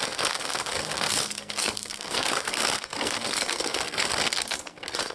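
Plastic courier mailer bag crinkling and rustling continuously as it is handled and pulled open by hand.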